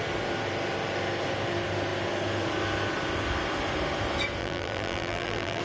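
Tourist road train driving slowly along, its engine and tyres giving a steady running hum and hiss. A short sharp click rings out about four seconds in.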